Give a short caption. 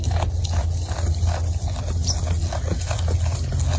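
Nigerian Dwarf goats chewing and tearing at dry hay close up.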